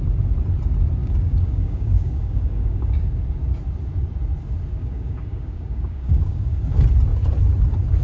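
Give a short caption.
In-cabin running noise of a Hyundai Venue turbo iMT (1.0-litre turbo petrol three-cylinder) on the move.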